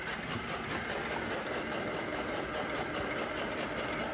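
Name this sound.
chaff cutter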